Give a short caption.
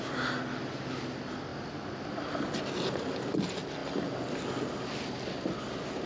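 Magnet-fishing rope being hauled in by hand over the side of a small boat, with a few sharp knocks and light water sounds over a steady low hum.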